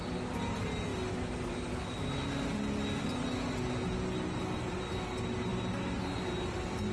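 Steady, loud running noise of a multi-unit rotogravure printing press, its film web running at about 400 metres a minute.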